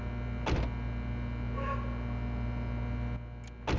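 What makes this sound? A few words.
room tone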